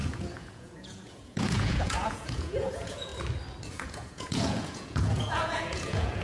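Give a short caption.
Badminton practice in a gymnasium.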